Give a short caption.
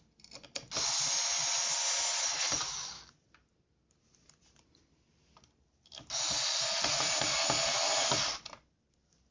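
Cordless screwdriver driving in the screws that hold a hoverboard's motherboard.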